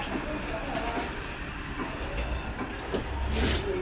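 Low, steady room rumble with faint murmured voices, and a brief rustle about three and a half seconds in.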